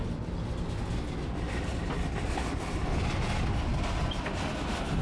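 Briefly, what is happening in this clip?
Bird electric scooter rolling over rough concrete pavement: a steady rumble and rattle from its small wheels and stem, with occasional clicks.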